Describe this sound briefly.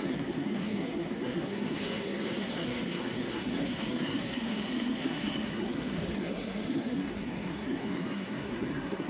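Moscow metro "Oka" train running between stations: a steady heavy rumble of wheels on rail.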